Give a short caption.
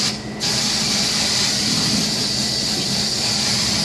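Kitchen tap running water onto a hot metal pot in a stainless-steel sink, sending up steam.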